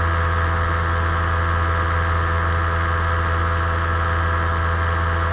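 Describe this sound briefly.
Paramotor engine and propeller running at a steady throttle in flight, an even hum whose pitch does not change.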